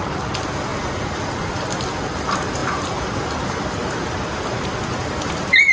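Water poured from a plastic dipper over a dog, streaming off it and splashing steadily on a wet tiled floor. Just before the end the splashing cuts off and a loud, high, wavering voice-like cry starts.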